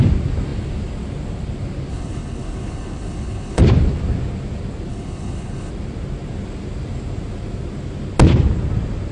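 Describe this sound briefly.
Ceremonial gun salute.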